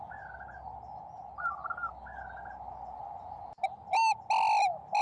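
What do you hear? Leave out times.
Male spotted dove (tekukur) giving its three-note 'kuk-3' coo, a lure call for dove hunting.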